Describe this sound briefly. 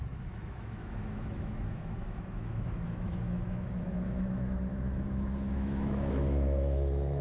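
Street traffic heard from a moving bicycle: a continuous low rumble of road noise.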